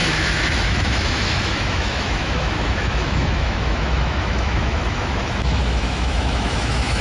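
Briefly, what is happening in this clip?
Street ambience of wind rumbling on the microphone and traffic on a wet, slushy road.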